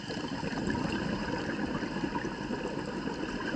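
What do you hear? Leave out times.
Scuba regulator breathing heard underwater.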